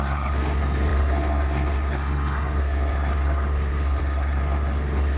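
A heavy diesel engine running with a steady low drone, heard from inside a large mining haul truck's cab. A faint short high beep comes and goes a few times over it.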